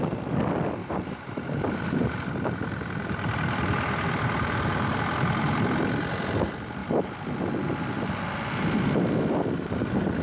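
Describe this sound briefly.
Engine and road noise of a moving truck, heard from its open cargo bed, running steadily with rising and falling rumble.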